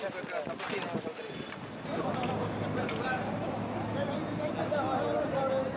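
Men's voices talking indistinctly over one another, with a few sharp knocks in the first two seconds and a steady low hum from about two seconds in.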